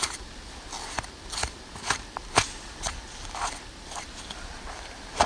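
A homemade railroad-spike knife slicing through a doe's belly hide to open it for field dressing: a faint string of short cutting and rustling strokes, about two a second and unevenly spaced.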